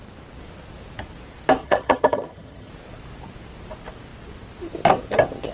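Two short runs of quick, sharp clicks and taps, a few strikes each, about one and a half seconds in and again about five seconds in, from small hard tools being handled at a metal fly-tying vise while the thread is tied off.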